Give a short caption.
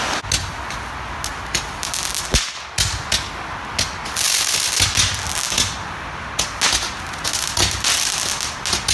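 A bundle of Roman candles lit together with a handheld blowtorch.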